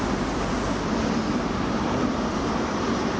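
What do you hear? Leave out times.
Yellow New Measurement Train, an HST with Class 43 diesel power cars, moving along the platform: a steady, loud rumble of diesel engine and coach wheels.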